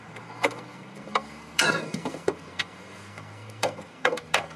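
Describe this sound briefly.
Irregular sharp clicks and knocks of hand tools and plastic parts: a screwdriver and locking pliers working at the plastic case and cord of a battery backup unit.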